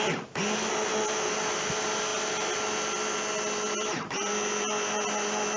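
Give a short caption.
Electric stick blender with a chopper bowl attachment running at a steady pitch as it blends a chickpea chocolate paste.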